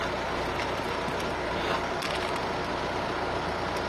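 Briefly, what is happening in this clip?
A motor vehicle's engine idling with a steady hum, with scattered clicks and three short crackling bursts over it.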